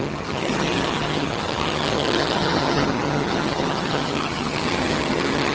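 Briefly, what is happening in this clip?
Sea surf washing steadily against the rocks below, with wind noise on the microphone.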